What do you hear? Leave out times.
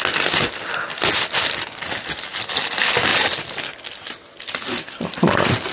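Plastic bubble mailer crinkling and rustling in irregular bursts as it is opened and handled.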